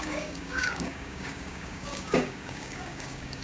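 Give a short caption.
A utensil stirring thick brownie batter in a stainless steel bowl as flour is mixed into the chocolate. The stirring scrapes softly, with a few sharp clicks of the utensil against the bowl.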